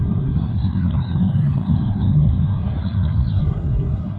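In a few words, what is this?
forestry machine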